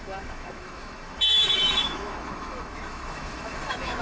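A car horn toots once, briefly, about one and a half seconds in, over the low steady sound of town street traffic with the car at a standstill.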